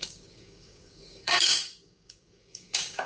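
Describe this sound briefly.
Hard plastic drum-magazine parts being removed and set down on a wooden workbench.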